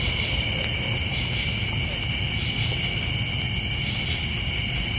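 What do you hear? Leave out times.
Steady chorus of night insects.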